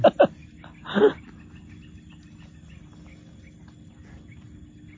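A rapid run of loud, sharply falling animal calls, several a second, that stops about half a second in, followed by one short rough sound about a second in. After that, a steady high drone of insects over the quiet background.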